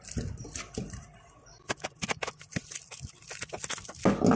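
Clear plastic wrap being crinkled and peeled off a small Beyblade top by hand: a run of sharp crackles, with a louder rustle near the end.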